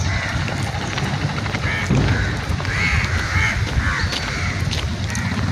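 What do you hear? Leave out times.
Crows cawing.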